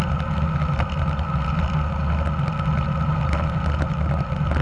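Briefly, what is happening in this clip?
Steady wind rumble and tyre road noise picked up by a camera mounted just below a road bike's handlebars while riding.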